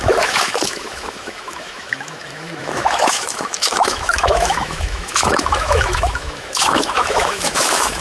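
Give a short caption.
Footsteps walking off.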